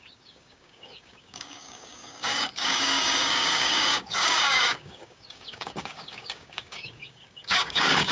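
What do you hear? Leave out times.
Cordless drill/driver driving screws into 2x4 lumber in loud runs.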